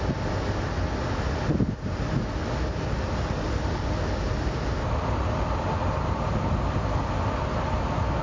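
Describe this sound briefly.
Steady wind and machinery rumble aboard a guided-missile destroyer underway, its character shifting abruptly at several points.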